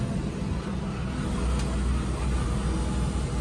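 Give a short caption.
BMW E36's engine running hard at lap speed, a loud steady drone heard from inside the stripped cabin, with road and wind noise under it.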